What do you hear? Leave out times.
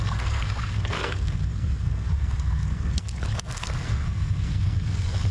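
Wind buffeting the microphone with a heavy, steady low rumble, over waves washing on a pebble shore. A few short clicks and scrapes of a knife cutting small fish on a plastic tray come through now and then.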